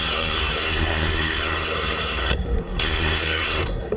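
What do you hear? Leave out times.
Battery-powered backpack electrofishing unit giving a steady high-pitched electric buzz as current is sent into the water.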